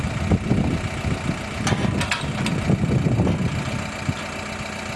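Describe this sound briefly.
An engine running unevenly with knocks and handling noise.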